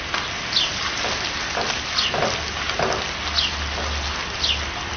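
Sugar syrup bubbling faintly in a non-stick frying pan as a spatula stirs it in several soft strokes. It is boiling down on low heat to thicken for sesame brittle.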